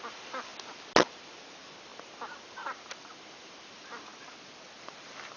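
Domestic hens clucking in short, scattered calls, with a single sharp knock about a second in.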